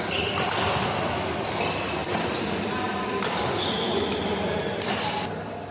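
Badminton doubles rally: rackets crack against the shuttlecock about once a second and shoes squeak briefly on the court mat, echoing in a large sports hall.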